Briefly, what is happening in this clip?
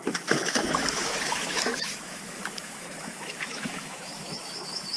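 Kayak paddle strokes splashing and dripping in the creek, with water lapping against the inflatable packraft's hull.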